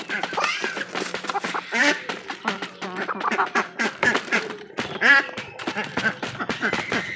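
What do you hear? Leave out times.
Hens clucking again and again while they feed, with the sharp taps of their beaks pecking at the cardboard box.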